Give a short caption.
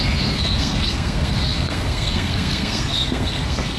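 Outdoor zoo ambience.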